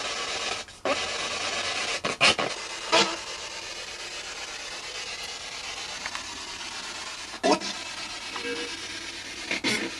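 Camera handling noise: rubbing against the microphone and several sharp knocks as the camera is picked up and moved, over a steady hiss that eases off after about three seconds.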